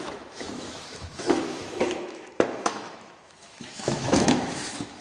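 Cardboard packaging being handled: rustling and scraping, with a few sharp knocks.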